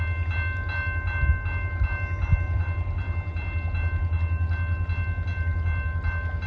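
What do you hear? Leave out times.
CN freight train approaching behind a diesel locomotive: the engine's rumble grows louder while a bell rings steadily and rapidly throughout.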